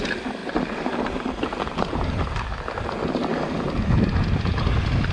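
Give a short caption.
Wind rushing over the microphone with the rattle and crunch of a Scott Ransom full-suspension mountain bike's tyres and frame rolling fast down a dry, leaf-strewn dirt trail.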